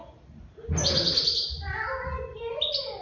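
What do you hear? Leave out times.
European goldfinch singing in a cage.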